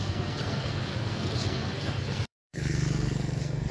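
Small underbone motorcycle engine idling with a steady low hum; the sound drops out for a moment about two and a half seconds in, then the idle carries on.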